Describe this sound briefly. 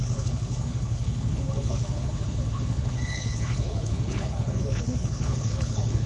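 Outdoor ambience: a steady low rumble, like distant traffic or wind on the microphone, under faint distant voices.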